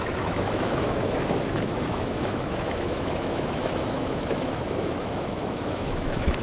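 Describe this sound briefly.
Outboard boat engines running over waves and choppy water, with wind buffeting the microphone.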